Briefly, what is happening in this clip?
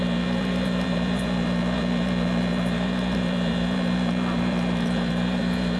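Supra aquarium air pump humming steadily as it feeds the air-bubble LED lamp.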